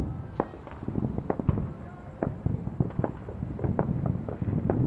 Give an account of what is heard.
Sound effects > Natural elements and explosions
4th July Fireworks
Recording during 4th of July celebrations, sounded kinda like the background of a warzone and came out really cool. Recorded using a Tascam DR-40X
atmosphere, background, background-sound, bombs, fireworks, soundscape, war